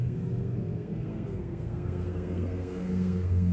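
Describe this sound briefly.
Low rumble of a motor vehicle engine.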